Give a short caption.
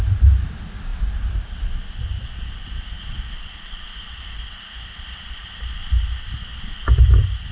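Compound bow shot.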